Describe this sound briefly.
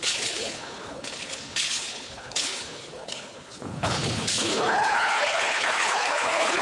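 Kendo bout: sharp knocks of bamboo shinai striking and tapping against each other, with stamps on the wooden floor.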